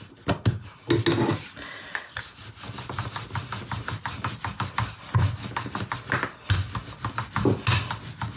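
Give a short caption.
Wooden rolling pin rolling dough back and forth on a floured board: a steady rubbing, with a few sharper knocks from the pin.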